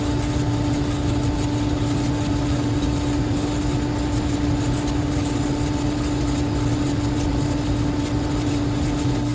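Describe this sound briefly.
GBC HeatSeal H200 pouch laminator running with a steady hum as its rollers draw a laminating pouch through.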